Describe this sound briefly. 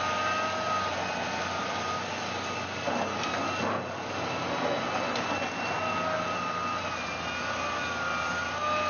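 Liebherr R984C hydraulic excavator running under load, a steady diesel engine and machine whine whose pitch rises and falls as the machine works.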